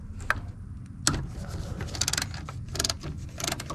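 Hand ratchet clicking in short runs while backing out the small screws that hold an ABS control module. The clicks come in quick bursts roughly every half second to second.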